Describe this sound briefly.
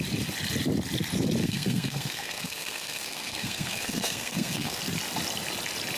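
Beef steaks sizzling in a frying pan over a campfire.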